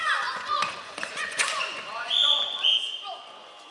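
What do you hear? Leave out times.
Floorball play in a sports hall: sneakers squeaking on the court floor, sharp clacks of sticks striking the plastic ball, and players' shouts.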